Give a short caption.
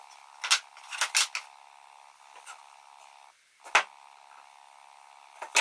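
Pine boards knocked together and set down on a workbench.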